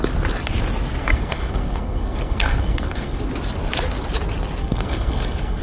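Kids playing hockey: about ten irregular, sharp clacks of sticks over a steady low rumble of play.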